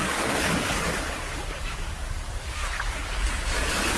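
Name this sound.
ocean waves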